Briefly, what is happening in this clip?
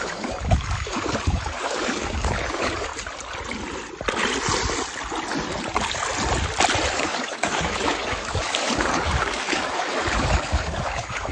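Boots wading through a shallow river, the water splashing and sloshing around the legs with each step, with wind buffeting the microphone.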